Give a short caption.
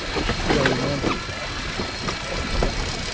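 Wind buffeting the microphone and choppy sea water slapping around a small open fishing boat, with scattered knocks and clicks.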